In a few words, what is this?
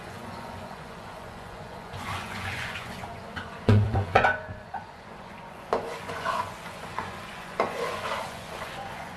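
spatula stirring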